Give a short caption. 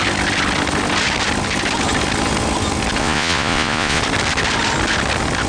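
Go-kart's small petrol engine running steadily and loud.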